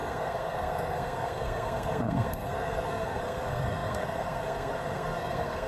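Steady room tone of a lecture hall: an even hiss with a hum in it. A brief faint voice sound comes about two seconds in.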